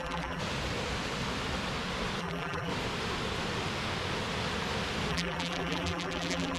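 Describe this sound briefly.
Loud, steady rush of a waterfall on La Verkin Creek, running high with spring run-off.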